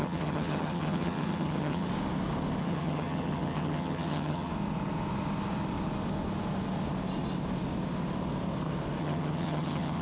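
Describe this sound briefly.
Motorcycle engine running at steady revs while riding, a constant drone with no gear changes or pauses.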